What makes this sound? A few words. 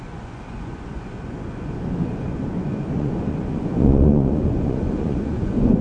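thunder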